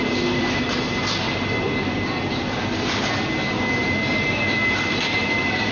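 Steady supermarket machinery drone, typical of refrigerated display cases and their fans: a low hum with a thin, high steady whine over a constant noise bed, and a few faint soft knocks.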